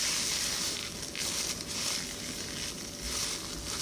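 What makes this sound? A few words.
paper napkin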